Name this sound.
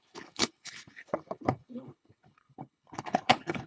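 shrink wrap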